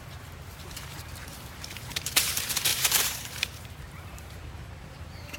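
Macaques scrambling over dry leaves and stone: a burst of rustling and scratching about two seconds in, lasting just over a second, over a steady low rumble.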